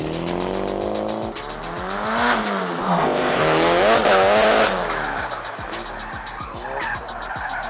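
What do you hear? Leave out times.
Drift car engine revving up and down hard several times.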